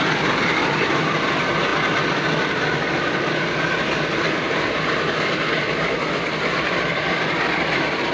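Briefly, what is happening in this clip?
Narrow-gauge steam train rolling along the track and pulling away, its running noise slowly fading with distance.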